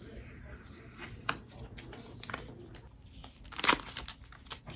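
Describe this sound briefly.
Handling sounds from fitting a screen protector to a tablet: plastic film and paper tabs crinkling and peeling, with about a dozen sharp clicks and taps scattered irregularly.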